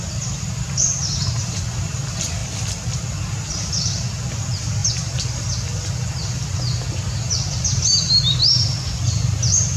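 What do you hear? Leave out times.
Birds chirping in short, quick clusters throughout, over a steady low rumble.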